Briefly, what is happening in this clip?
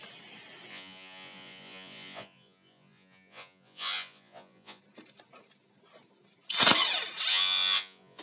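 Handheld power driver undoing the bolts of a motorcycle engine's magneto cover in five short trigger bursts, each a whine that rises and falls in pitch. Small metallic clicks come between the bursts.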